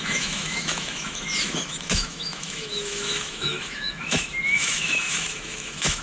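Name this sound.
goat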